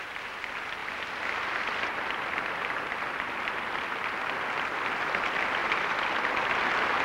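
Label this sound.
applause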